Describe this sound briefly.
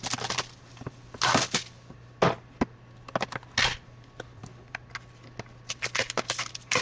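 A sealed box of hockey trading cards being unwrapped and opened by hand: plastic wrap and cardboard handled, making a string of short clicks, crinkles and scrapes with a few longer rustles. A low steady hum runs underneath.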